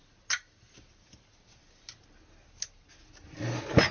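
A few faint clicks of a small screwdriver tip picking dirt out of a Partner chainsaw's crankcase. About three and a half seconds in, a scrape and a sharp knock, the loudest sound, as the chainsaw body is turned over on the workbench.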